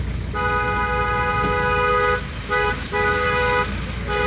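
A vehicle horn honking: one long blast of about two seconds, then three shorter blasts, over the steady low hum of a vehicle moving slowly.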